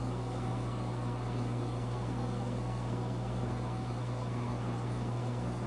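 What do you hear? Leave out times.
Steady low hum of saltwater reef tank equipment running, the pumps and water circulation.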